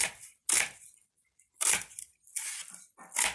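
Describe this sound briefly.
Kitchen knife working an onion on a woven wooden plate: short bouts of hissy scraping as the knife works the onion held in the hand.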